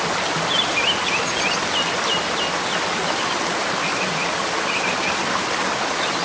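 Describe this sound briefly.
Steady rushing background noise with no change in level, with a few short clusters of faint light clicks.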